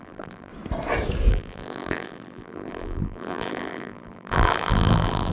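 A climber's breathing close to the microphone, in several short noisy breaths and rustles, the strongest about four and a half seconds in, as he moves his hands over granite rock on a slab.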